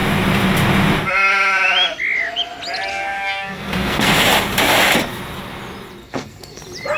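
Sheep bleating: one long, wavering bleat a little under one and a half seconds in, then shorter calls. A steady noisy hum comes before it, and about halfway through there is a loud burst of noise lasting about a second.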